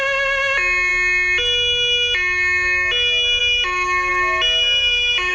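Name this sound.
siren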